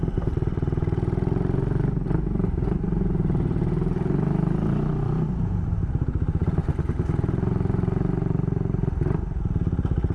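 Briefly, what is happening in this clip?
Motorcycle engine running with heavy wind rush on the helmet-mounted microphone.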